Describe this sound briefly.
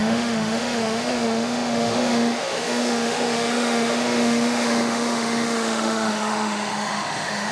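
Chevrolet diesel pickup's engine held at full throttle while pulling a weight-transfer sled.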